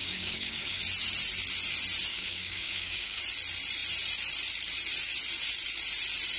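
Rear freehub of an RT mountain-bike hub freewheeling as the wheel coasts in a stand. Its three pawls click over the ratchet ring so fast that they merge into a steady, high-pitched, cricket-like buzz.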